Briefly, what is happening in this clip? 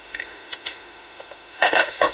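Handling of a clear acrylic stamp block and a chipboard disc on a craft mat: a few faint rustles and ticks.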